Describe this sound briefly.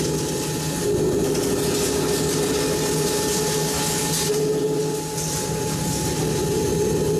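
A Φ125 mm face mill in a Mazak Integrex i-630V/6 multi-tasking machine cutting C45 carbon steel at 400 rpm: a loud, steady, dense run of insert strikes over a hum.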